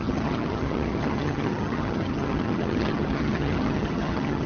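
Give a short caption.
Strong wind buffeting the microphone over choppy sea waves.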